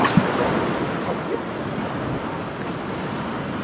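Ocean swell surging and washing white water against a sea-rock ledge as a steady rushing noise, with a louder rush of water about the first second.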